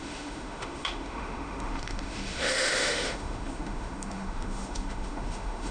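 Sheet-metal printer frame panels being handled: a light knock at the start and another about half a second in, and a short breathy rush about two and a half seconds in.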